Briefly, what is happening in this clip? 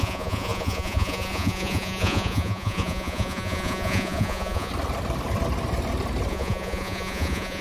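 Farm tractor's diesel engine running, pulling a trolley loaded with soil.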